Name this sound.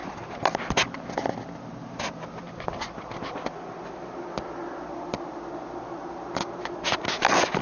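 handling noise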